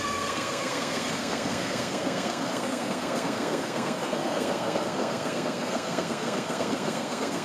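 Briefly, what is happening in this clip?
Ore train's hopper wagons rolling past close by, a steady, loud clatter of steel wheels on the rails.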